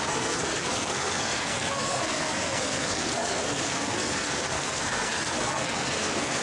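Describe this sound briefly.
Steady rush of wash water over a running shaking table concentrator, with its machine noise underneath.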